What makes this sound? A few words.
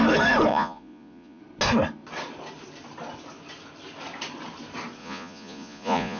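sink tap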